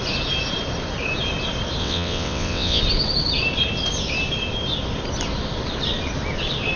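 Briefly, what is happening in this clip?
Small birds chirping and singing in short, repeated calls and trills throughout, over a steady low rumble of outdoor background noise.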